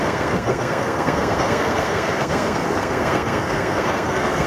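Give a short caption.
Wind buffeting the microphone: a steady, even rush of noise.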